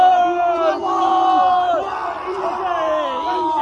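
Several men yelling together in long, drawn-out celebratory shouts, a few voices overlapping, each shout held for a second or more and sagging a little in pitch.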